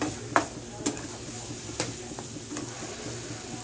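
Scrambled eggs and diced sausage sizzling in a frying pan while a spatula stirs and scrapes them, with irregular light knocks of the spatula against the pan.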